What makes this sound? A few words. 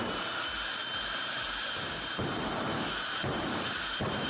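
jet engine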